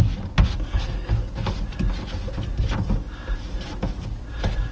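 Plastic drain fittings being handled and hand-tightened under a sink: a series of small, irregular knocks and clicks as the slip nuts on the black plastic tailpiece are turned.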